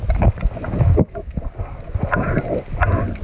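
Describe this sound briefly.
Water sloshing and splashing around a waterproof action camera held at or just under the sea surface, with a heavy low rumble and many irregular knocks against the housing.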